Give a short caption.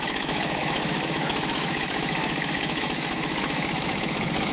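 Engine-driven water pump running steadily with a rapid thumping beat, water gushing out of its outlet pipe.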